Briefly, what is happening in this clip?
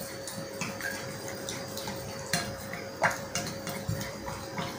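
Utensil stirring a creamy cake mixture in a glass bowl by hand: faint, irregular clicks of the utensil against the glass.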